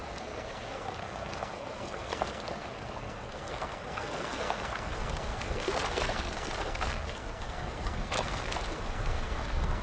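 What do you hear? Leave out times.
Motor patrol boat running past on the river: a steady engine drone with a higher whine over the rush of its bow wave.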